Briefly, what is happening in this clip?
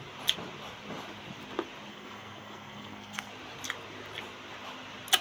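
Close-up chewing and crunching of green mango slices, with a few short sharp mouth clicks scattered through.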